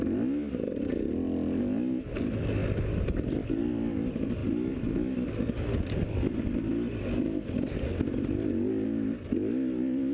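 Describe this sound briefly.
Enduro dirt bike's engine under hard riding, revving up and dropping back again and again for the first two-thirds.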